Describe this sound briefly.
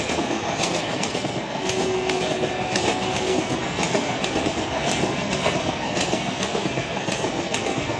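Express train of LHB coaches passing at speed, wheels clattering steadily over the rail joints. A train horn sounds in several short blasts.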